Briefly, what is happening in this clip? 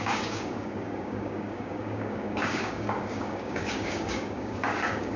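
Hands mixing a thick, wet paste of chopped vegetables, semolina and cream in a bowl. Scattered light knocks and clinks come from fingers and the paste hitting the bowl.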